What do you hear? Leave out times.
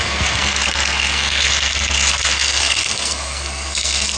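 Wind rustling garden foliage and buffeting the microphone, a steady low rumble under a crackly hiss.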